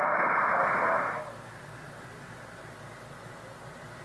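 HF radio receive audio from a loudspeaker: band static with a weak voice buried under it, filtered through the Heil Parametric RX Audio System equalizer. About one and a half seconds in, the audio fades to a faint hiss as the equalizer is turned completely down.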